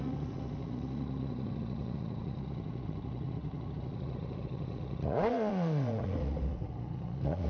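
Yamaha MT-09's inline-three engine running through a Yoshimura R55 slip-on exhaust, steady at first, with a sharp rev about four and a half seconds in that climbs quickly and falls away over a second.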